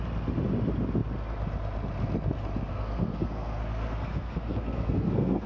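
County tractor's diesel engine running steadily, with some wind on the microphone.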